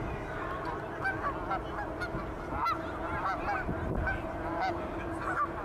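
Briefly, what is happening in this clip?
A flock of geese honking, many short calls overlapping and repeating throughout, with a couple of low thumps along the way.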